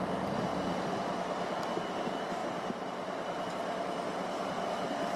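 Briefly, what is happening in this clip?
Diesel trains in a station.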